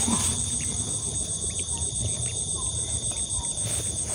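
Night insects, crickets chirring in a steady chorus: a fast, even pulsing trill with a steady high tone beneath it.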